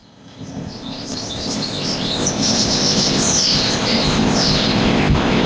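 Birds chirping, with short high calls and falling whistles, over a steady low ambient rumble, fading in from silence.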